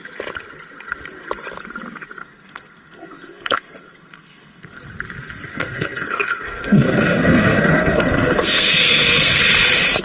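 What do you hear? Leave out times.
Scuba diver breathing through a regulator underwater.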